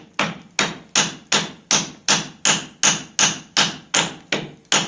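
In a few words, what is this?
hammer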